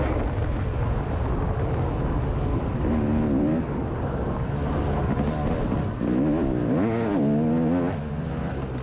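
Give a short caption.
Dirt bike engine revving up and down again and again as the rider throttles along a trail.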